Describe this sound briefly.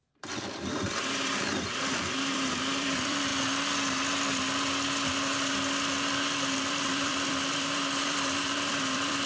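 Countertop blender running, puréeing dried red chiles with water and garlic into a liquid chile sauce.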